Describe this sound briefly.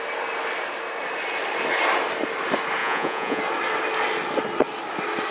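Fokker 100 jetliner on final approach with gear down.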